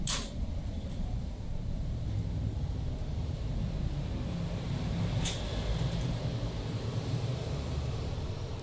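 Steady low rumble, with a few sharp metallic clicks of tongs against the wire grill rack: one shortly after the start, one around the middle and one near the end.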